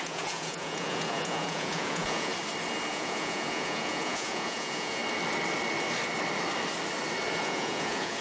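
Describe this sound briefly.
Facial tissue making machine running at speed: a loud, dense, steady mechanical clatter.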